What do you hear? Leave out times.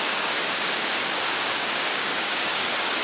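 Waterfall close by, a stream pouring over stepped rock ledges into a pool: a loud, steady, even rush of falling water.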